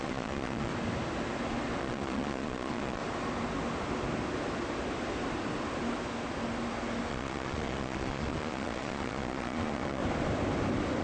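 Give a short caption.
Jet airliner engines running.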